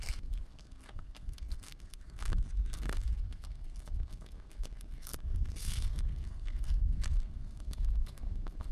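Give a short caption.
A small dog crunching and chewing a freeze-dried pond smelt treat close to the microphone.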